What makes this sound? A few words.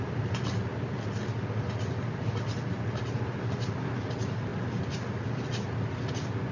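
baseball cards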